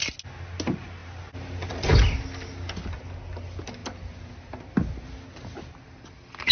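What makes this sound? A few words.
keys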